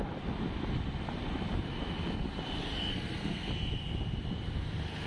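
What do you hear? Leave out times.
Wind buffeting the microphone on a moving motorcycle, over the low hum of its engine and road noise.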